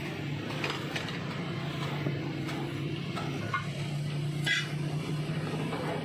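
Steady low motor drone with a few scattered sharp clicks and knocks, the loudest about four and a half seconds in.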